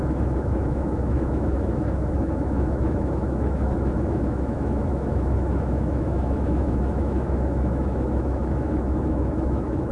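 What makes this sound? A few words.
vehicle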